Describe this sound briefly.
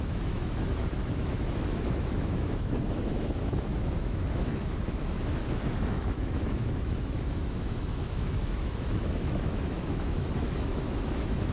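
Steady wind buffeting the microphone over the continuous rush of open-sea waves, with a faint steady hum underneath.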